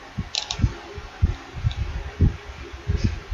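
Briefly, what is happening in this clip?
Computer keys and a mouse being clicked in irregular runs of soft knocks, with a few sharper clicks.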